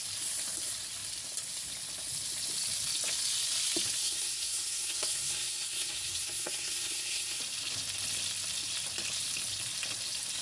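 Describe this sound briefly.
Pork and chicken pieces sizzling as they brown in a metal wok.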